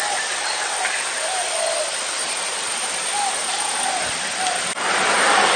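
Insects stridulating: a steady, high-pitched drone that does not let up, with a few faint short calls underneath.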